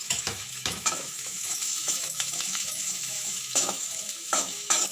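A spatula stirring mashed boiled potatoes into onions frying in oil in a metal kadai, knocking against the pan several times over a steady sizzle.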